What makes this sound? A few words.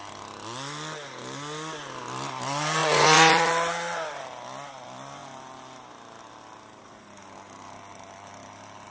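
string trimmer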